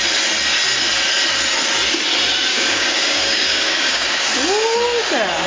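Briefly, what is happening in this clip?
An iRobot Roomba robot vacuum running, its motor and brushes making a loud, steady whirring that cuts in abruptly.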